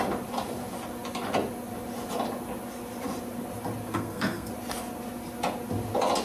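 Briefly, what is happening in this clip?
Irregular small metallic clicks and scrapes of a thread tap and T-handle tap wrench being fitted and turned in a steel nut welded into a car's fender arch, re-cutting its threads.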